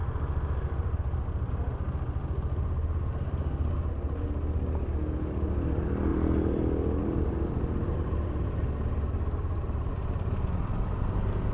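Motorcycle engine running steadily, a pulsing low rumble that swells louder for a couple of seconds around the middle.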